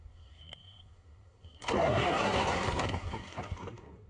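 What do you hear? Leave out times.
Cummins diesel in a Kenworth log truck being cranked and started without the key, which does nothing.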